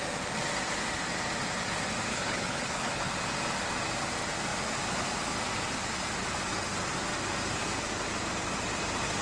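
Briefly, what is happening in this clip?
Scania R470 truck's diesel engine idling steadily.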